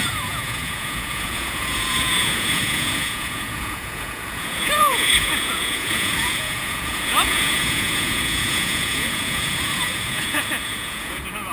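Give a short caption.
Loud rushing airflow on the camera microphone as a tandem paraglider flies a fast spiral dive, with a few short rising-and-falling voice exclamations.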